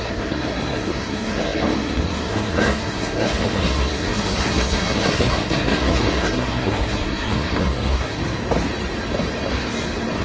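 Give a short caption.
Freight train of empty tank cars rolling past at a steady speed: a continuous rumble of steel wheels clacking over the rail joints, with a faint, steady high squeal from the wheels.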